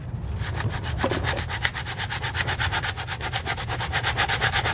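Flat metal scraper blade rasping rapidly back and forth over green, not yet fully hardened cement, about six strokes a second, starting about half a second in. It is shaving down a high spot to flatten the surface.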